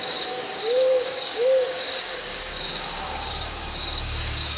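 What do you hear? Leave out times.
Eerie hooting tones that slide and waver up and down, each phrase ending in two short quick hoots.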